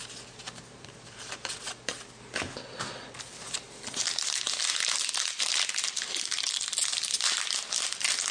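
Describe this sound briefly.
Plastic trading-card pack wrapper torn open and crinkled by hand.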